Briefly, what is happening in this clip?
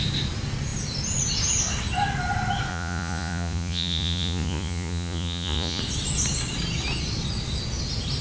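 Outdoor ambience of scattered bird chirps and calls over a steady low rumble, with a thin, steady high-pitched insect drone underneath.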